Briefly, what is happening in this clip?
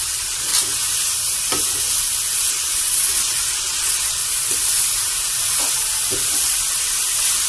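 Grated coconut with pandan leaves being stirred and turned in a pan with a wooden spatula.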